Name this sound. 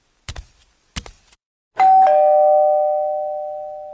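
doorbell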